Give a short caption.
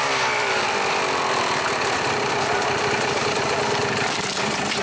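Two-stroke dirt bike engine revving up and down.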